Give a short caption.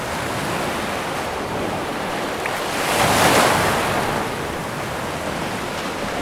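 Ocean surf washing onto a shore.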